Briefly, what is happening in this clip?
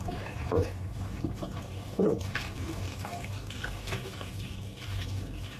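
Water poured from a plastic bottle into an aluminium pressure cooker full of raw mutton trotters, splashing steadily over the meat and bones.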